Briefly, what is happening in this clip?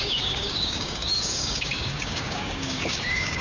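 Songbirds chirping and singing in quick, high phrases throughout, with a few soft clicks in between.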